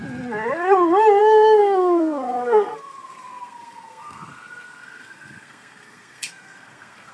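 Dog howling along with fire engine sirens: one long, wavering howl that climbs and then falls away, ending about two and a half seconds in. The sirens keep wailing, slowly rising and falling in pitch, with a sharp click near the end.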